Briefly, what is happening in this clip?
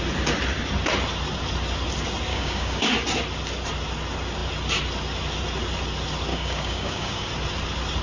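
Cardboard boxes of small appliances being handled at a trailer's rear: three sharp knocks of boxes set down or bumped.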